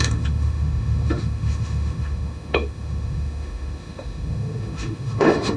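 Plastic clicks and taps from the black dirty-water tank lid of a Bolde Smart Hoover Aquaman floor cleaner being handled, with a louder knock about five and a half seconds in, over a steady low hum.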